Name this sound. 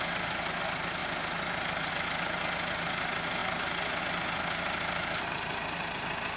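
tractor engine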